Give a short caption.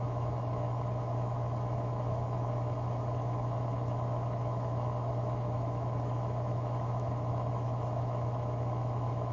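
Aquarium pump running with a steady low hum and a constant trickle of moving water.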